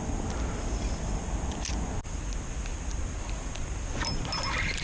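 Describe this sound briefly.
Spinning reel being handled and cranked.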